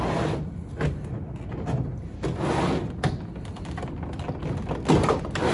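Plastic UPS case scraping and shifting on a tabletop while a battery's spade connector is wiggled off its terminal, with two sharp knocks near the end.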